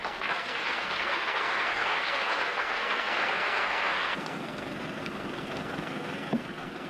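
Audience applause that cuts off abruptly about three and a half seconds in. It gives way to a quieter, steady low rumble with one sharp knock near the end.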